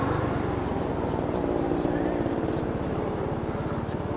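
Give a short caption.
Honda Wave 125 motorcycle's single-cylinder four-stroke engine running steadily while riding through town traffic.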